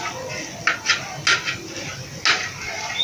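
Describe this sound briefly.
Steel knife and slotted metal spatula tapping and scraping in a frying pan as fried chicken pieces are chopped up in it: irregular sharp clicks and knocks.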